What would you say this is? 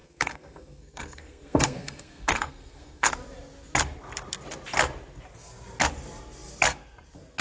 Sound effects > Objects / House appliances
FOLYProp-Samsung Galaxy Smartphone, CU Billiards, Balls, Into Box Nicholas Judy TDC
Billiards balls into box.
foley, box, Phone-recording, billiards, balls